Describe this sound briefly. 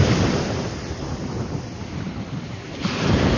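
Sea surf breaking on the shore.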